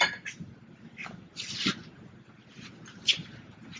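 A few light clicks and knocks and a short scraping rush from hands and tools working at a pickup truck's wheel during a tire change.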